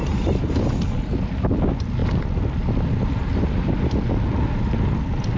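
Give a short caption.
Wind buffeting the microphone of a handlebar-mounted action camera on a mountain bike riding a dirt singletrack: a steady loud rumble, with a few sharp clicks and rattles from the bike over the trail.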